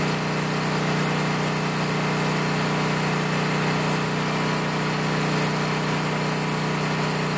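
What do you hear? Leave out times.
Portable generator engine running steadily at a constant speed, an even mechanical drone with no change.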